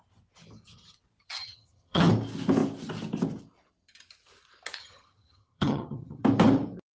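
A smashed coil spring being pried and pulled out of a transfer pump's metal air cap with needle-nose pliers: metal scraping and clinking in several bursts, the longest about one and a half seconds in and another near the end, with small clicks between.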